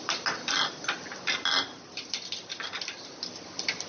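Fenugreek and fennel seeds spluttering in hot oil in a stainless-steel pan: irregular small crackles and pops, a few louder ones in the first two seconds. The oil is hot enough for tempering.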